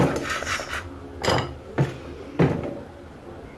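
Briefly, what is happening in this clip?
Aluminium pot lid and pots knocking and scraping against each other and a stainless steel sink, about half a dozen clanks.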